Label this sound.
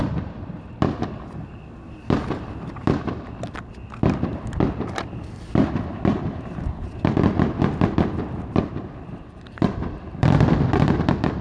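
fireworks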